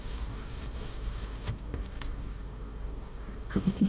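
Foam blending brush scrubbing ink through a stencil onto card stock, a faint soft rubbing, with a few short soft knocks near the end.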